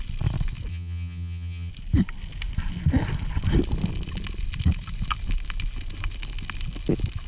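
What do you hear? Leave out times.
Underwater sound heard through a diver's camera: water gurgling and sloshing with low rumbling swells. Scattered sharp clicks and knocks come through.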